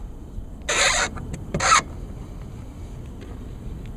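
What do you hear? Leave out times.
Plastic filler cap being screwed back onto a Chevy Cruze diesel's diesel exhaust fluid filler neck.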